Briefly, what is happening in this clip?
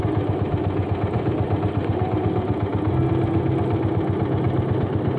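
A small fishing boat's engine running steadily at slow trolling speed, with an even, rapid beat.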